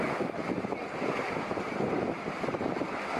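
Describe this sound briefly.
Wind buffeting the microphone over the rush and splash of sea water along the hull of a moving boat, a steady rough noise with no pauses.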